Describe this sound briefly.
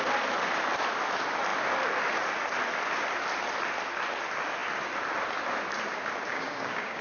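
Audience applauding.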